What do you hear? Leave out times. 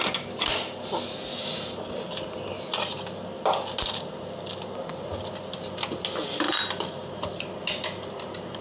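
Clicks and knocks as a small electric food chopper is handled and fitted together.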